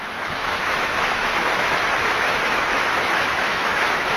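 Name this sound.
applause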